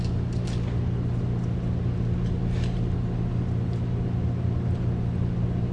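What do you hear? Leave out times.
Steady low hum of kitchen machinery, with scattered light taps and clicks as a whole bonito is handled and cut on a wooden board.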